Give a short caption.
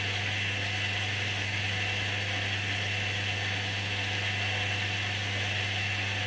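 Hoover DynamicNext washing machine on a spin cycle: a steady motor hum with a thin, even whine.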